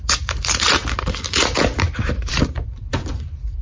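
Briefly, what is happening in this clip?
An AFL TeamCoach 2023 trading-card pack wrapper being torn open by hand.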